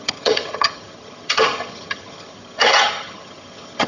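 Irregular light clicks and taps, about seven in all, of small screws and the mixer's plastic housing being handled, the loudest about three seconds in.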